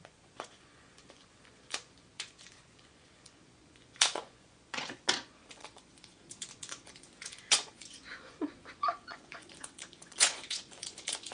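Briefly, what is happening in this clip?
Hard plastic surprise-egg capsule being twisted and pried at by hand, giving scattered sharp clicks and snaps as the halves refuse to come apart.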